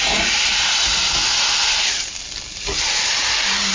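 Boneless chuck roast searing in hot cooking oil in a skillet: a steady sizzle as the meat hits the pan. It drops away briefly a little over two seconds in, then comes back.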